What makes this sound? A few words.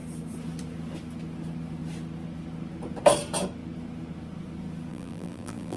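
steel bar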